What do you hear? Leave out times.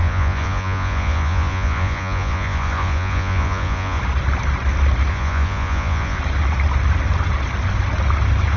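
Shallow rocky stream running over stones in small cascades: a steady rushing and trickling of water with a low rumble under it.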